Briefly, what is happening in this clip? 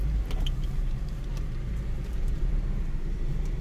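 Steady low rumble, with scattered light clicks and knocks as a car's steering wheel is fitted back onto the column.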